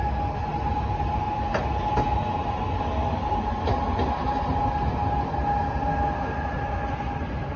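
PESA Elf electric multiple unit at the platform, giving off a steady electric whine with a fainter higher tone over a low rumble. There are a few sharp clicks about one and a half and three and a half seconds in, and the whine fades near the end.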